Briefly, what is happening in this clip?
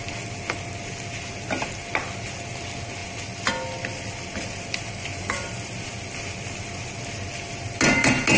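Sliced hard-boiled eggs in masala sizzling gently in a nonstick pan while a wooden spoon stirs them, knocking against the pan now and then.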